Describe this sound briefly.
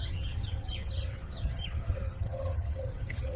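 Outdoor pond ambience: small birds chirping now and then over a steady high insect drone.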